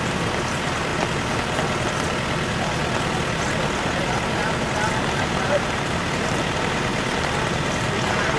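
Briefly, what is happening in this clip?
Steady outdoor road noise of traffic and idling vehicles with scattered faint voices.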